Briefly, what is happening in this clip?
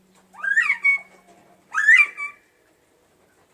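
Quail in a hutch calling: faint chirps.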